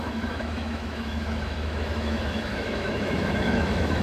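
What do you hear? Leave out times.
Freight train cars rolling past at speed: a steady rumble of steel wheels on the rails that swells louder a couple of times.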